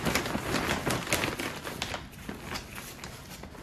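Plastic bag of Miracle-Gro potting mix crinkling as soil is poured from it into a pot. The crackling thins out about halfway through.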